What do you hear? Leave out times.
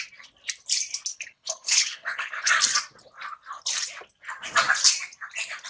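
Water splashing as a hand scoops it from a plastic basin to wash a baby monkey, in a string of short, irregular splashes and trickles.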